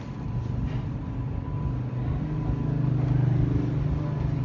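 A motor vehicle's engine running as a low hum that swells louder around the middle and eases off near the end.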